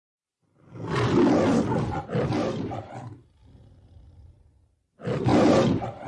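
Two roars in the manner of the MGM lion's logo roar. The first comes about a second in, the second about five seconds in, and a quieter low growl sits between them.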